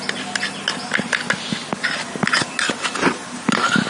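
A metal spoon clinking and scraping against a small steel bowl, with irregular sharp taps as paste is spooned out onto a steel plate of raw mutton and potatoes.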